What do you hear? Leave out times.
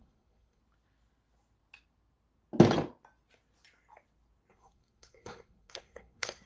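Metal parts of an electric motor being handled during dismantling.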